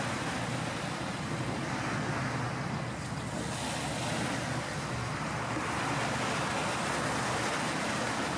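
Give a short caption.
Surf washing ashore.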